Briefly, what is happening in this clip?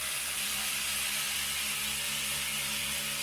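Makita 40V XGT cordless impact drivers hammering steadily and without a break as they drive long lag screws down into timber through socket adapters, working hard under heavy load.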